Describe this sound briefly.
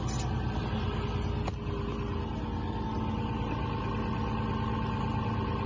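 Engine drone and road rumble heard from inside a moving vehicle, steady with a few held humming tones.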